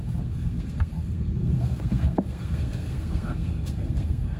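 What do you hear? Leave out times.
Metro train running at speed, heard from inside the car: a steady low rumble of wheels on rails with occasional sharp clicks from the track.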